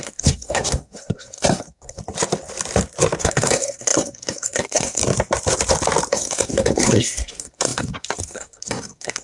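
Clear plastic blister packaging of an action figure box being twisted and pulled, crinkling and crackling irregularly as it resists opening.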